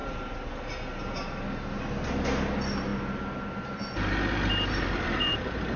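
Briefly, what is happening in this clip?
Vehicle engines running, as at a loading dock.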